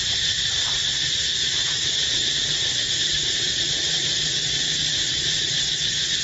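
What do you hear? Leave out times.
Steady chorus of insects, a continuous high-pitched drone that does not change.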